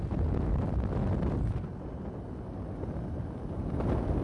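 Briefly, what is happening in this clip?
Wind rushing over the microphone of a motorcycle riding at highway speed, with the engine and tyre noise underneath.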